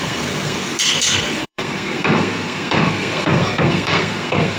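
Heavy meat cleaver chopping goat meat and bone on a wooden chopping block: a run of about seven chops in the second half, two to three a second, after two sharp clicks about a second in.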